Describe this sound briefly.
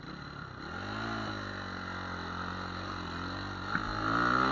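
Enduro dirt bike engine revving hard on a steep hill climb.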